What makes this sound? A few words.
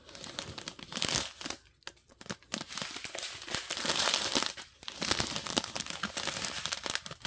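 plastic bag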